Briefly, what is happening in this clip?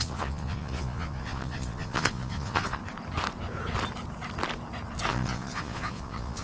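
A cocker spaniel panting hard in the heat, with scattered light clicks throughout.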